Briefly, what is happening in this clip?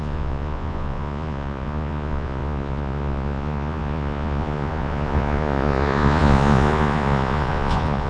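City street traffic heard from a moving bicycle: a steady rush of road noise.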